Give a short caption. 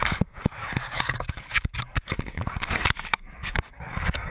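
Camera handling noise: rough rustling and scraping against the microphone, broken by many irregular knocks and clunks as the camera is moved about and bumped.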